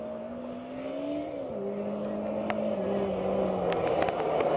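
Motorcycle engine of a home-built dune buggy driving on a dirt track, its revs climbing and then dropping in several steps. The onlookers take this for a slipping clutch.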